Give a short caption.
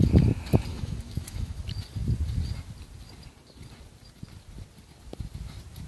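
A horse cantering on sand footing.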